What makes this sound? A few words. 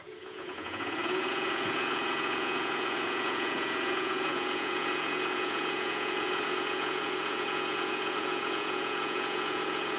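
milling machine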